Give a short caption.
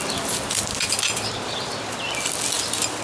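Handling noise as a rock is picked up from dry leaf litter and grass.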